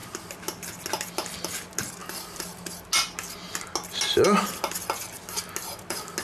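Metal cutlery stirring egg yolk and ground almonds in a small stainless-steel bowl, with quick, irregular clicks and scrapes of metal on metal.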